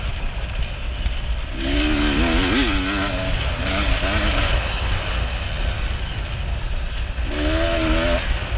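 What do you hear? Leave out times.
Beta 300RR two-stroke enduro motorcycle engine under hard riding. It revs up and down in repeated surges as the rider works the throttle and gears, over a constant heavy low rumble.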